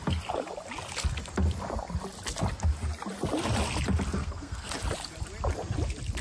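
Kayak paddling: a double-bladed paddle dipping into calm water on alternating sides, with irregular splashes and drips off the blades.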